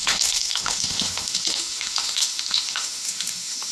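Mustard seeds crackling in hot oil in a kadhai, many short, irregular pops over a faint sizzle: the seeds are spluttering as the tempering (phodni) starts.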